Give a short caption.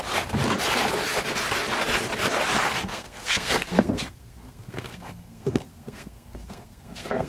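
Wooden boards and metal pipe clamps handled on a workbench during a glue-up.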